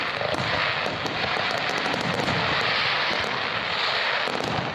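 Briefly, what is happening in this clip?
Aerial fireworks display: a dense, continuous crackle of bursting stars with many sharp pops, and deeper shell bursts booming in again and again.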